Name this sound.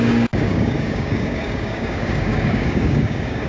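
crane truck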